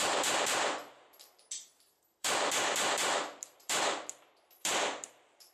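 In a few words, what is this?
pistol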